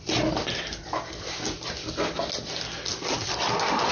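Handling noises: irregular rustling, crinkling and light knocks as a card in a plastic sleeve is taken out of a box.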